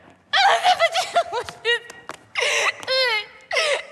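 A woman's exaggerated comic sobbing and whimpering in short broken bursts, her voice bending up and down in pitch.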